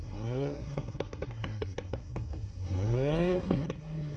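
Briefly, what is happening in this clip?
2016 Mini Cooper S's turbocharged four-cylinder through an Armytrix valvetronic performance exhaust. It is first heard accelerating from inside a moving car, the note climbing.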